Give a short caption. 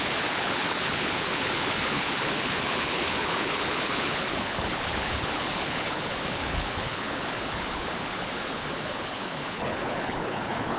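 Steady rushing of fast-flowing water.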